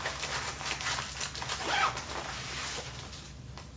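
Rustling and crinkling of a fabric waist pack handled by hand, fading out after about three and a half seconds. A short rising squeak is heard about halfway through.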